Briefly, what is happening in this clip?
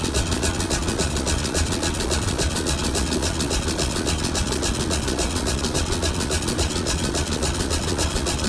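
Cold extrusion pet-treat machine and its conveyor running steadily.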